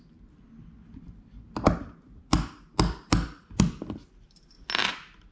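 Master Lock Model 90 trigger lock being snapped back together: a series of about six sharp clicks as the ridged ratchet post is pushed down through the locking pawl, with a short scrape of handling near the end.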